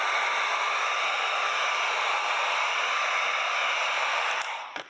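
Electric heat gun running steadily, its fan blowing hot air with a faint thin whine, heating vinyl wrap film to soften it. It cuts off about four and a half seconds in, followed by a couple of clicks.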